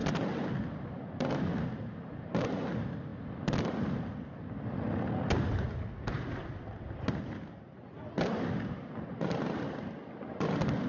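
Daytime fireworks: aerial shells bursting overhead in loud bangs, about one a second, each followed by a long echo.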